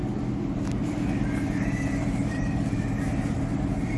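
Steady low mechanical hum of restaurant ventilation or air-conditioning, even and unchanging.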